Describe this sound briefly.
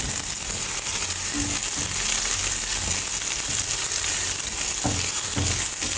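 Chopped red onion and garlic sizzling steadily in hot cooking oil in a stainless steel frying pan. A slotted spatula stirs them, scraping and knocking against the pan a few times.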